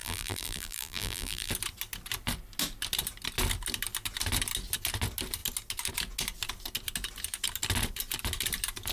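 Fast typing on a Smith-Corona keyboard with leaf-spring switches: a dense, uneven stream of keystrokes. The long, slender leaf springs at the back of the switches give them a very strange tinny noise.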